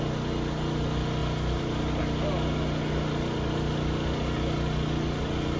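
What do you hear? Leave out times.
A portable generator's engine running steadily at a constant speed, with a continuous low hum.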